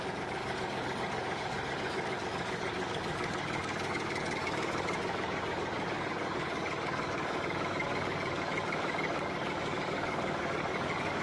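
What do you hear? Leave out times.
Tractor engine running steadily at an even idle-like pace, a recorded engine sound laid over the pictures rather than coming from the toy itself.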